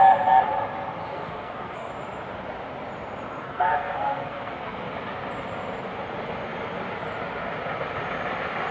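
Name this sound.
steam locomotive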